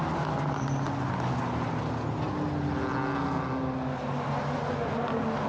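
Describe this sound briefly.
Several race car engines running at once as a pack goes round the circuit, their pitches rising and falling through gear changes.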